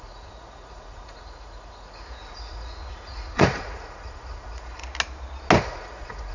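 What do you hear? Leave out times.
Handmade wooden mallet with a log head striking wooden pegs to drive them into a log.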